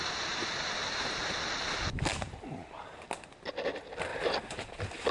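A steady rushing noise, like wind on the microphone, then a sudden break; after it, dry branches and scrub crackling and scraping as a hiker pushes through dense bush on foot, louder near the end.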